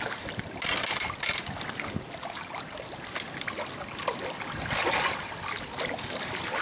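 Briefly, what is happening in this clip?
Water trickling and lapping at a rocky riverbank, a steady hiss.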